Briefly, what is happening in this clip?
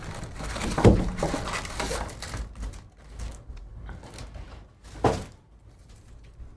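Trading card box being opened and a card pack wrapper torn open and crinkled.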